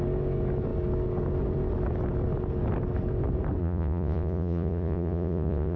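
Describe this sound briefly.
2020 Polaris RZR XP4 side-by-side's engine running under throttle while driving.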